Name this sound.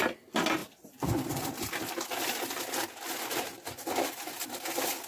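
plastic wrapping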